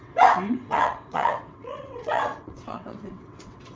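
Small puppy barking: about six short, sharp barks at irregular intervals, the first the loudest.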